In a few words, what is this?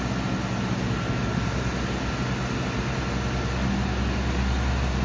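heavy transporter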